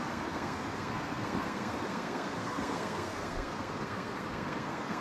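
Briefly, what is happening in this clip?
Steady rushing of flowing creek water, a constant even noise, with two brief low bumps.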